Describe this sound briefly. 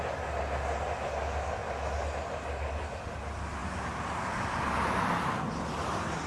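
Norfolk Southern freight train passing at speed.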